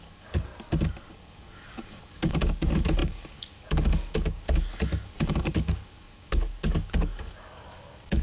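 Computer keyboard keys clicking in irregular bursts of typing, with short pauses between the bursts.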